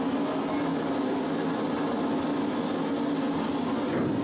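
Water rushing through a boat-ride flume and churning alongside it, over a steady machine hum.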